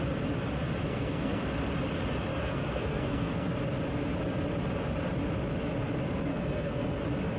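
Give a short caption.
Automatic car wash machine running, heard from inside the car: a steady, loud rush of noise with a constant hum.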